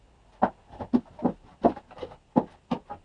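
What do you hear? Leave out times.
Pieces of split birch firewood clacking against each other as they are taken from a loose pile and stacked by hand.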